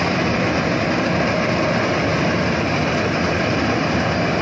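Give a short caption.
Iseki HC80 rice combine harvester running steadily while cutting rice, a constant, even mechanical noise with a faint engine hum.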